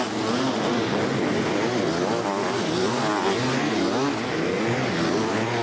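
Sidecar motocross outfits racing, several engines overlapping. Their pitch rises and falls over and over as the throttle is opened and shut.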